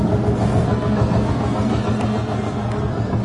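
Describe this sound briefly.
An engine running steadily at idle: a constant low hum with a fast, even pulse. A few short bird chirps come over it.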